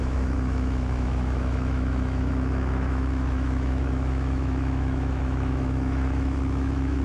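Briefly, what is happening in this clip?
Paramotor engine and propeller running steadily.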